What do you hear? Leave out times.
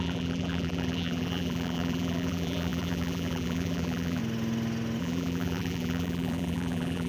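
Small engine running steadily at constant speed, a low, even hum.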